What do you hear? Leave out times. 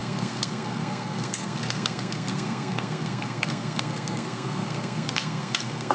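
Chicken feet sizzling over a charcoal grill, with scattered sharp crackles and pops over a steady low hum.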